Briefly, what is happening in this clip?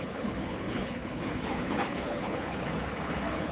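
Train noise heard from inside a passenger carriage: wheels running on the rails with a rhythmic clatter.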